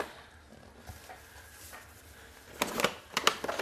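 Packing paper rustling and crinkling as hands dig through a cardboard shipping box, a short cluster of rustles starting about three seconds in.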